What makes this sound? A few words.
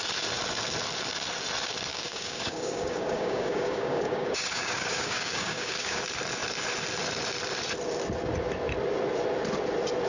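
welding arc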